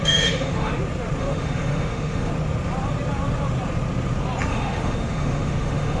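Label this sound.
backhoe loader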